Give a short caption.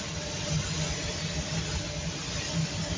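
Compressed-air spray gun hissing steadily as clear coat is sprayed, over the constant hum of a paint booth's ventilation.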